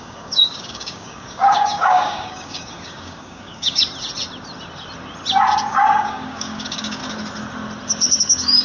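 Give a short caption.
Purple sunbird singing.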